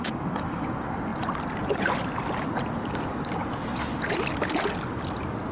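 A stingray shot on a slingshot fishing line stirs and splashes at the water's surface: a few short, sharp splashes over a steady wash of water noise.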